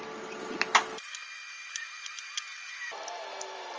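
Sharp clicks and knocks of a moulded plastic plant pot being worked out of its aluminium mould and handled, the loudest near the start and about a second in. The background changes abruptly about a second in and again about three seconds in.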